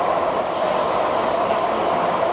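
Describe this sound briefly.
Hong Kong MTR metro train running, heard inside the passenger car: a steady rush of wheel and rail noise.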